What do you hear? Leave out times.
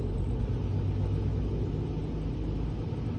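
Gillig Advantage city bus heard from inside the passenger cabin while under way: steady engine and road rumble with a drivetrain whine that glides up and down.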